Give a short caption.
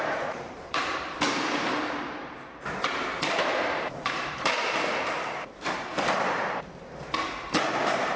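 Skateboard wheels rolling on concrete, broken again and again by sharp clacks of boards popping off the ground and slapping back down, echoing in an underground car park.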